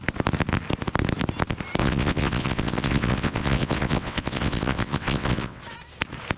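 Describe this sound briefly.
A 2000-wala, a long string of small firecrackers, going off in a rapid run of sharp bangs.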